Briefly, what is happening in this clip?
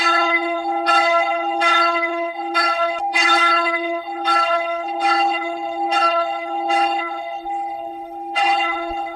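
Church bells played back in a computer bell-ringing simulator.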